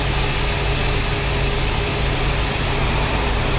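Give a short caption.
LPG dispenser pump running steadily while it fills a refillable gas bottle, a constant hum and hiss of gas flow, with a few small clicks.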